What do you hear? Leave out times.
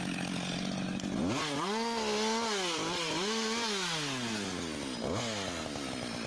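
Husqvarna 560 XP two-stroke chainsaw revved in short bursts several times, each dropping back.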